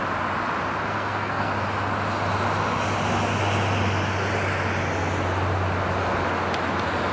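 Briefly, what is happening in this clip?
Steady road traffic noise.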